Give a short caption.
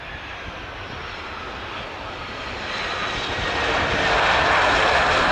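Jet airliner engines running, a steady rushing noise that swells and eases as aircraft move about the airfield.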